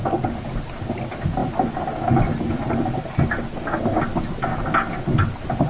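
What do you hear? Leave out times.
Underwater ambience picked up beside a crab trap on the seabed: a continuous irregular crackle of small clicks and patter, with a few louder knocks.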